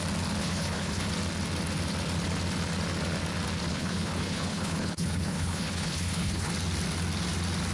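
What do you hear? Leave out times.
North American AT-6D trainers' nine-cylinder radial engines running on the ground at low power, a steady loud propeller-engine rumble with a fast low pulsing, mixed with a smaller aerobatic plane's engine.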